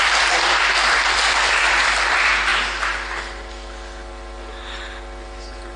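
Audience applauding, dying away about three seconds in and leaving a faint steady hum.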